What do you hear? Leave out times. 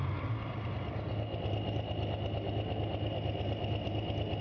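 International 1066 pulling tractor's six-cylinder diesel engine running hard under full load, belching black smoke from its stack.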